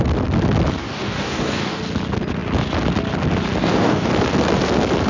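Loud wind rushing over the microphone with road and traffic noise from a vehicle moving fast along a highway, starting and stopping abruptly.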